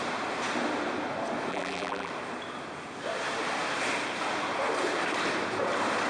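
Steady rushing noise, louder from about two and a half seconds in, with a sharp bump about five and a half seconds in.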